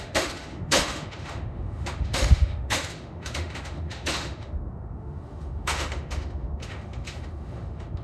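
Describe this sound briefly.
Irregular sharp clicks and knocks from hand work at an aluminium ladder, over a steady low rumble.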